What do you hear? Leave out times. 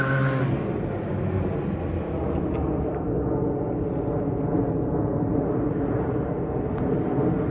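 Can-Am Ryker 900's three-cylinder engine through a Silber Tuneable quiet exhaust.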